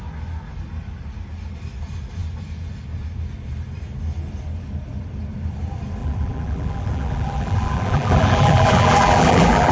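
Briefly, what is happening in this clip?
Freight train cars rolling past: a steady low rumble of wheels on the rails.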